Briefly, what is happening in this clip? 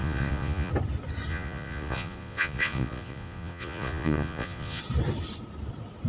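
Cabin noise of a van being driven: a low engine and road rumble that swells and eases, with a few sharp clicks or knocks.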